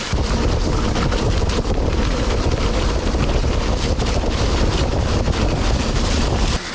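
Wind rushing over the microphone of a mountain bike's handlebar camera, with the tyres rolling on a wet dirt road, as the bike rides fast. A steady heavy rumble starts about half a second in and cuts off abruptly near the end.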